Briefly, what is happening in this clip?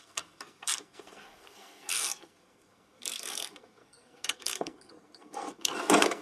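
Socket ratchet clicking in short irregular runs as it turns the forcing screw of a jaw-type bearing puller, drawing a main bearing off a moped two-stroke engine's crankshaft. A few longer, louder rasps come through.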